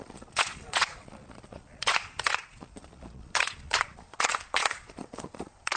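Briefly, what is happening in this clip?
Children clapping their hands: a run of sharp, separate claps, often in pairs, over faint background chatter.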